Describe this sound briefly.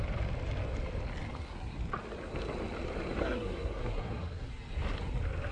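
Mountain bike riding fast down a dirt downhill trail: wind buffeting the mounted camera's microphone over the rumble of tyres on dirt, with frequent knocks and rattles from the bike over bumps.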